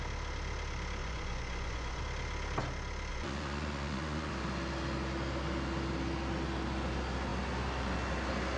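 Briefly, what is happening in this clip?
TYM 574 tractor's diesel engine running steadily, with a few sharp knocks of sawn lumber boards being handled.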